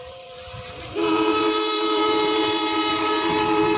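Diesel locomotive air horn sounding as the train approaches: a fainter steady tone at first, then about a second in a loud, long chord of several notes held steadily.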